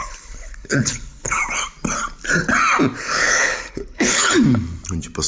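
A man coughing several times, with a few spoken words in between.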